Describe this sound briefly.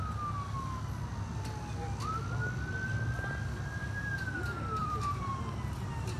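Fire department emergency vehicle siren wailing, its pitch climbing quickly, holding high.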